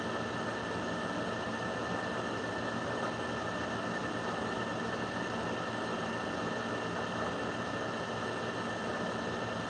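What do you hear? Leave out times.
A steady mechanical hum and hiss with a few faint constant tones, holding an even level without change.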